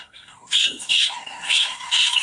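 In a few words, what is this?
budgerigar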